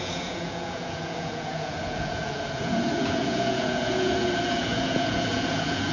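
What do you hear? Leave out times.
Electric commuter train pulling into the platform alongside and slowing to a stop.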